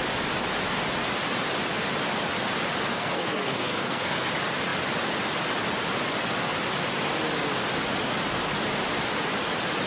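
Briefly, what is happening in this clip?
Loud, steady hiss of noise that does not let up or change.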